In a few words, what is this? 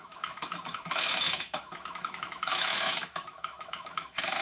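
pull starter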